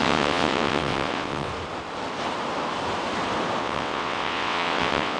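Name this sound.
surf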